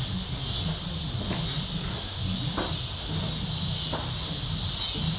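Hoover Concept 1 Power Drive upright vacuum cleaner running steadily while standing in place: a steady hiss of rushing air over a low motor hum, with three faint ticks.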